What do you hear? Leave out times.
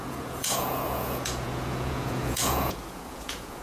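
Butane torch lighter lighting a candle: a sharp ignition click.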